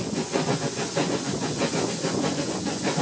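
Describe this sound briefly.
Steam locomotive hauling its train at speed: a steady hiss of steam with the clatter of wheels on the rails, heard from a coach window just behind the engine.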